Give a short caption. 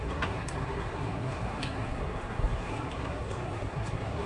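Fingers mixing and mashing rice with chicken curry gravy on a plate.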